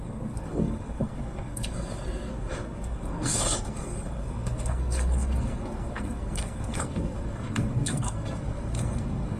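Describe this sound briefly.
Close-miked eating sounds: wet chewing and slurping of noodles with many small mouth clicks and smacks.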